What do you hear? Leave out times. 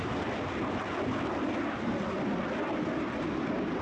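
JF-17 Thunder fighter's single RD-93 turbofan, a loud, steady jet noise as the aircraft flies a tight, high-g turn overhead.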